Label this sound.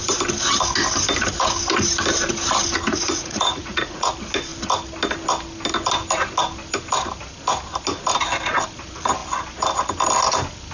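threading die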